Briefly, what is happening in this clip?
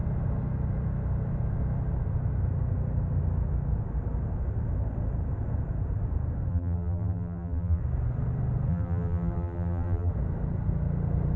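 BMW F900XR motorcycle's 895 cc parallel-twin engine running under way, its note rising and falling a little as the speed changes, over a steady rushing noise.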